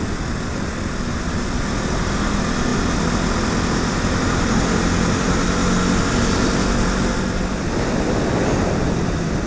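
KTM motorcycle riding at speed: steady wind rush over the microphone, with the engine running underneath at an even pitch.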